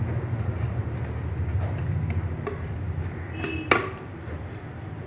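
Kitchen knife cutting and scraping through a thin plastic bottle, with a few light clicks and one sharp snap about three and a half seconds in, over a steady low hum.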